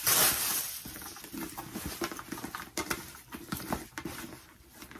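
A handbag's white protective wrapping rustling as it is pulled off, loudest in the first half-second. Softer rustles and a few light clicks follow as the bag is handled.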